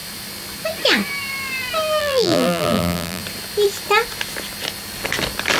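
A domestic cat meowing: a quick falling mew, then a longer meow about one and a half seconds in that slides down in pitch and wavers, and a short chirp-like call near the end.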